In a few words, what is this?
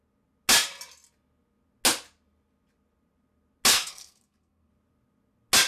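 air pistol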